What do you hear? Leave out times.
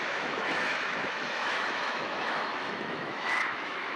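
Boeing 747-400 freighter's four jet engines passing close on its landing, with a whining tone over a dense jet noise.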